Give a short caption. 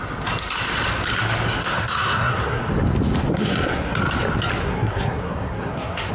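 Steel rapiers and daggers striking and scraping against each other in a run of sharp, irregular clicks, some leaving a short ring, over wind rumbling on the microphone.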